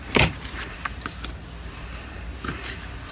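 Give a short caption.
Scissors and paper being handled on a craft cutting mat: scattered light clicks and rustles.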